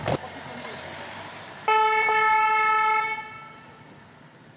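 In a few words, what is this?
siren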